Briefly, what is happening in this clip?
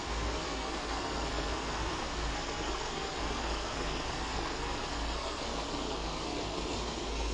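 Steady rushing noise with a fluctuating low rumble and no distinct events.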